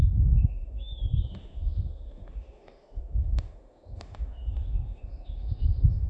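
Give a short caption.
Wind gusting against the microphone in low rumbles that come and go, with small birds chirping now and then.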